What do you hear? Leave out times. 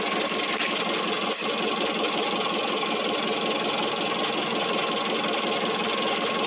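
Car engine idling steadily, with a fine rapid ticking in its note.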